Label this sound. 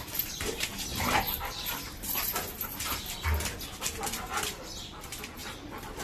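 dog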